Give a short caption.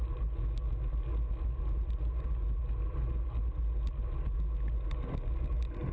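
Loud, steady wind rumble on the microphone of a camera mounted on a road bike's handlebars, riding at speed.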